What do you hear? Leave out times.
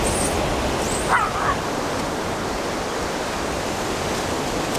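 Steady rushing noise of ocean surf and wind.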